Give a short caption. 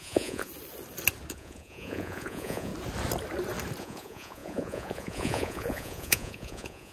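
Handling noise of a spinning rod and reel: rustling with a few sharp clicks, over water.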